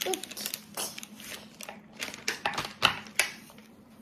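Light, irregular clicks and taps of a toddler eating at a high-chair tray, with the sharpest clicks about three seconds in.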